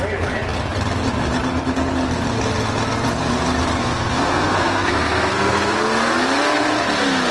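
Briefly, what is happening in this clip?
Gasser drag cars racing down the strip at full throttle, their engine pitch climbing and dropping back again and again with the gear changes.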